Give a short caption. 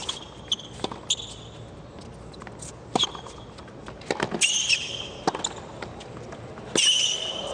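Tennis rally on a hard court.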